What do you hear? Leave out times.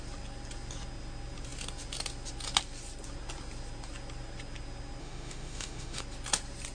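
Scattered light clicks, taps and rustles of hands handling small objects on a wooden tabletop, coming in short clusters, over a faint steady hum.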